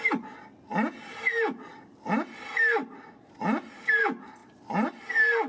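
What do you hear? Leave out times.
A large farm animal calling loudly in a steady rhythm.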